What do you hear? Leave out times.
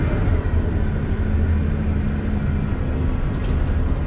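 Mercedes-Benz OC500LE CNG bus on the move: a steady low drone from its compressed-natural-gas drivetrain, with several whining tones that rise and fall again and again as it speeds up and slows. A few faint clicks sound now and then.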